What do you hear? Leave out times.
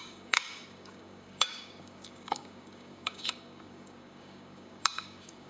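Metal spoon clinking and scraping against a dish while picking steamed fish flesh off the skin: about ten sharp, irregular clinks over a steady low background hum.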